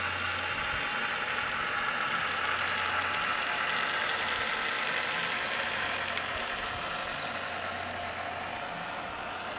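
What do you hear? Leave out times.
Small LEGO Power Functions M motor and its reduction gearing whirring steadily as it drives a motorized LEGO model truck.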